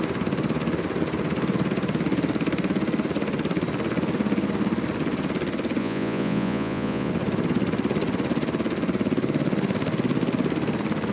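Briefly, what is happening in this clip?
UH-60 Black Hawk helicopters running on the ground with rotors turning: the steady, loud noise of the twin turboshaft engines and the rotor blades beating the air.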